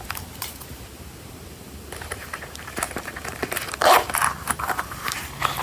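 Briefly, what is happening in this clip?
Hands working slime and its add-ins (glitter slime, flower-shaped sequins and foam beads), making irregular crackles, clicks and crunches.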